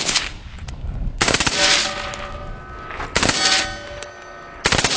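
Full-auto AR-pattern rifle firing four short bursts, each a quick string of a few shots, spaced about one and a half to two seconds apart.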